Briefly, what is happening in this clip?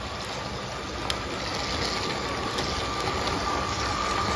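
LEGO train running on plastic LEGO track.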